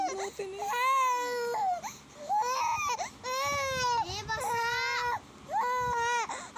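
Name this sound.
baby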